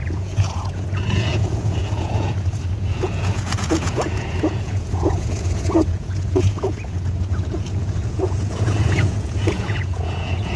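A group of quail giving many short, soft peeping calls, thickest in the middle, over a low steady hum, with a dull thump about half a second in and another near the end.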